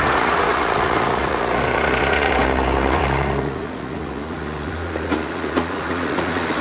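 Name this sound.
diesel train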